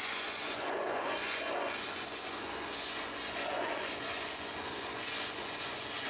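Commercial 240-bar, 4.5 HP single-phase pressure washer running, its high-pressure water jet blasting into a cement brick and eroding holes in it. Loud steady spray noise with a steady pump hum underneath.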